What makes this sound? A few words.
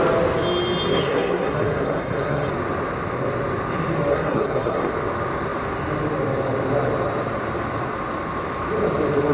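model train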